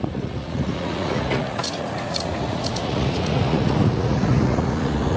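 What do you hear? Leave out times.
Road traffic at a level crossing as the boom gates lift.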